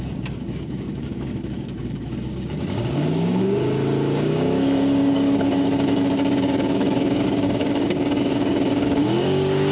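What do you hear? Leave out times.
Race car engine heard from inside the cockpit, idling with a steady low rumble.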